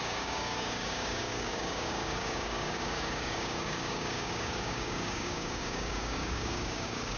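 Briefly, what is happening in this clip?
Steady running hum of parked food trucks' motors.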